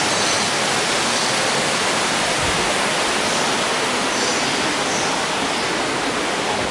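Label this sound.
running water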